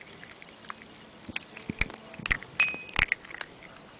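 Chihuahua crunching a hard dog cookie, with a run of crunches and clicks from about one and a half seconds in. A few clinks ring against the porcelain bowl.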